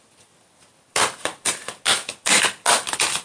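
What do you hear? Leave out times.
A tarot deck being shuffled by hand.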